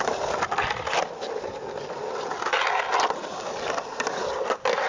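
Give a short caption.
Skateboard wheels rolling on a concrete bowl, the rolling noise swelling and fading as the skater carves the walls, with a few sharp clacks of the board.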